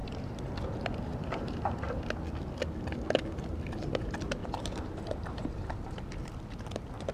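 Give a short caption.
A Kelpie–German Shepherd mix dog chewing and crunching raw food up close.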